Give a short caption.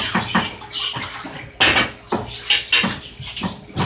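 Irregular clinking and clattering of metal and dishes.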